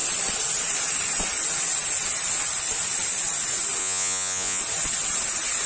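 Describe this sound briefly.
Raw mutton sizzling loudly in hot oil in a kadai: a steady hiss throughout. A few faint taps of the metal spatula against the pan as the meat is stirred.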